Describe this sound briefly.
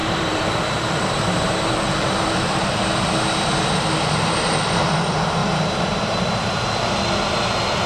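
Boeing 767-200ER's General Electric CF6 turbofan engines running at high power as the jet moves down the runway for takeoff. The steady noise carries several whining tones that slowly rise in pitch as the engines spool up.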